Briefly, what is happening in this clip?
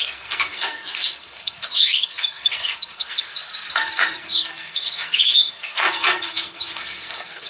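Caged European goldfinches and canaries chirping and calling, a mix of sharp single notes and short trills on and off throughout.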